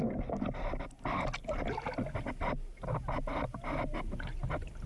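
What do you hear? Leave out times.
Water splashing and gurgling around a camera dipped at and just below the sea surface, an irregular, continuous churn of small splashes.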